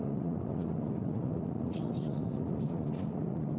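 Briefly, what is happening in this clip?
Steady roar of an airliner cabin in cruise: engine and airflow noise inside the passenger cabin, with a few light clicks over it.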